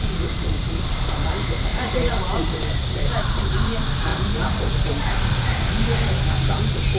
Fudan Park, Pingzhen Dist. - in the park
Cicada cry, birds sound, The elderly, traffic sound
Pingzhen District, Taoyuan City, Taiwan, 26 July